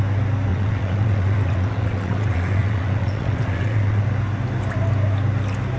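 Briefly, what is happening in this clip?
An engine running steadily at idle, a constant low drone, with people's voices indistinct in the background.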